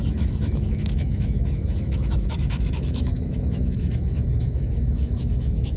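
French bulldogs panting hard while they play-wrestle and roll on the grass.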